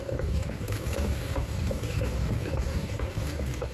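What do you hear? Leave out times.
Metal meat grinder crushing colored chocolate cones: a steady crunching and crackling as the auger breaks the pieces and forces them through the grinding plate.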